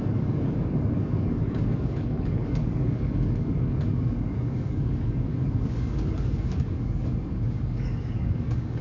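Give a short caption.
A Honda Element driving at steady speed, heard from inside the cabin: an even, low rumble of engine and tyre noise on the road.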